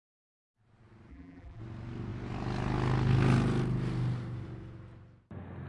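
Motorcycle engine running, swelling to a peak about halfway through and then fading away. It cuts off abruptly shortly before the end, and a quieter steady hum follows.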